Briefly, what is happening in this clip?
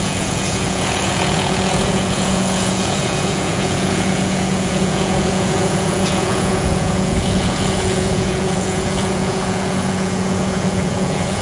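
Helicopter running overhead with a steady low hum and rotor noise as it carries a suspended multi-blade tree-trimming saw.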